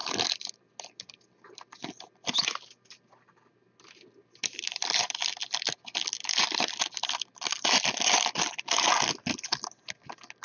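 Foil trading-card pack wrappers crinkling and tearing as they are ripped open by hand. It comes in crackly bursts, with a pause of about two seconds before a longer, louder stretch.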